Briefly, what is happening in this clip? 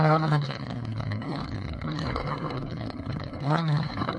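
Car engine heard from inside the cabin, running hard and rising and falling in pitch as the driver accelerates, lifts off and changes gear, over the rumble of tyres on a gravel road, with a few sharp knocks.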